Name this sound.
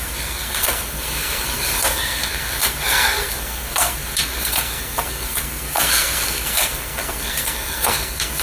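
footsteps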